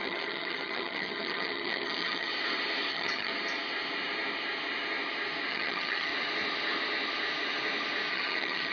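Steady steam hiss from the sound system of a Lionel O-gauge Milwaukee Road S3 steam locomotive, the cylinder-steam effect as vapour puffs from its cylinders. Near the end a lower, louder sound comes in.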